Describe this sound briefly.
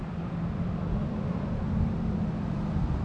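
A motor running steadily.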